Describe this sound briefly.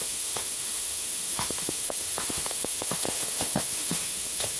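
A cat grooming itself.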